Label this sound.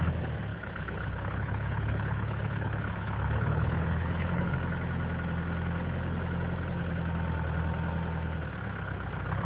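tractor engine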